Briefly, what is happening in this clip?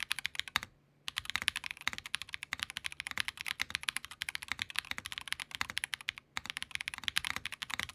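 Fast, continuous touch-typing on a KBDFans Tofu60 2.0 60% mechanical keyboard built in top-mount configuration.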